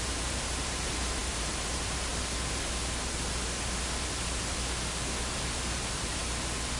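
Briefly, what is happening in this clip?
Steady hiss with a low hum underneath and a faint steady tone. There is no speech, only the background noise of the recording.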